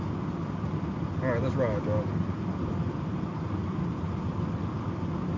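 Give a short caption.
Steady low road and engine rumble inside a moving car's cabin.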